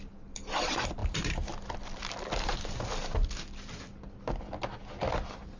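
Plastic shrink wrap being torn and crumpled off a sealed trading card box, crinkling steadily with sharp crackles about a second in and again near the end.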